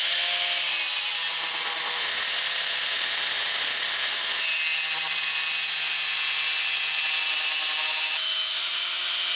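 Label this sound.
angle grinder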